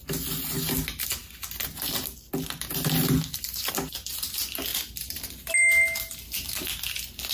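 Paper price-tag stickers being peeled off a cabinet edge and crumpled in the hand, in crackling bursts of peeling and crinkling. A short high beep sounds about five and a half seconds in.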